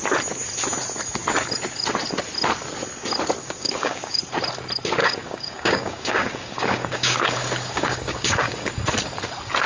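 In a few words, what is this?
footsteps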